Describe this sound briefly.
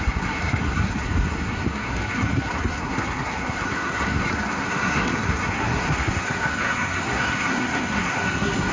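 A noisy bicycle being ridden over wet city pavement: a steady rolling rumble with irregular rattles and knocks from the bike.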